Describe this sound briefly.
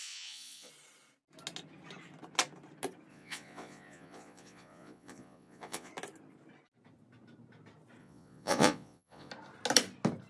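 Handheld angle grinder with a thin cutting disc running with a steady whine, cutting a slot into a PVC pipe.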